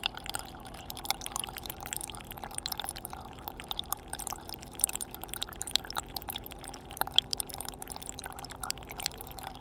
Loix, France - Small stream
A small stream, during a very low tide on the beach of Loix. Just near is fort du Grouin, an old bunker converted to a house now.